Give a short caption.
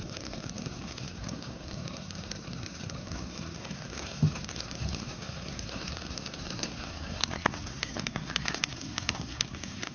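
Pork skin sizzling on a wire-mesh grill over a portable gas canister stove.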